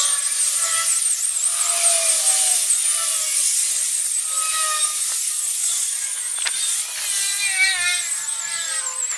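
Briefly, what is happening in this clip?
OSUKA OCGT407 cordless brushless grass trimmer with a toothed circular blade, running while cutting grass.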